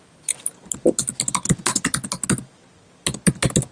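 Typing on a computer keyboard: a single click at the start, a run of quick keystrokes lasting about two seconds, a short pause, then another run of keystrokes near the end.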